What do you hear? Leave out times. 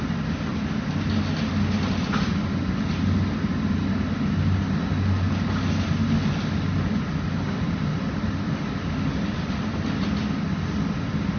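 Steady low rumble of a ship underway at sea, engine drone mixed with wind noise.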